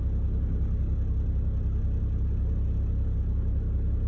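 Log truck's diesel engine idling, a steady low rumble heard inside the cab.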